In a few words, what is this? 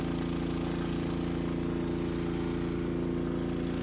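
pump engine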